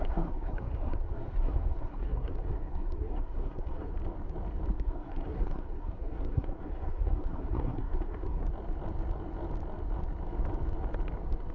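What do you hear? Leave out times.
Wind buffeting the microphone of a bike-mounted camera on a road bike riding at speed, a steady low rumble, with the rushing noise of tyres on the wet road.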